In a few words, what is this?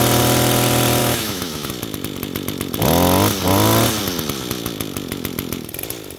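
string trimmer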